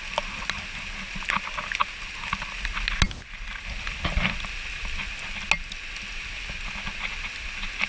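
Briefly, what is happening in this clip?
A body-worn camera jostling as its wearer walks a muddy forest trail: scattered scuffs and knocks.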